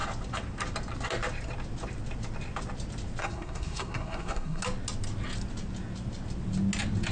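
Scattered small clicks and metal taps as CPU heat sinks and their screws are handled and fitted inside an HP Z800 workstation's open steel case, over a low hum.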